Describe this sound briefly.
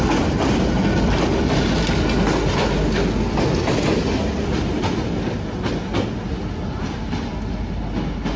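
Diesel locomotive passing close by: the low engine rumble with the wheels clicking irregularly over rail joints.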